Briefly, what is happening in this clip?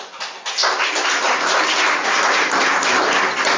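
Congregation applauding.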